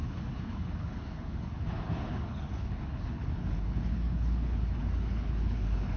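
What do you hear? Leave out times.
City bus engine droning steadily, heard from inside the passenger cabin.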